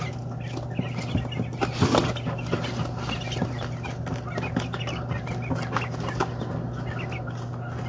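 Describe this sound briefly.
Young quail clucking and calling softly while pecking at food, with many small taps and a couple of louder knocks, over a steady low hum.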